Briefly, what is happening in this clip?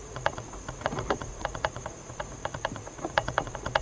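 Honeybees from the opened hive buzzing close to the microphone.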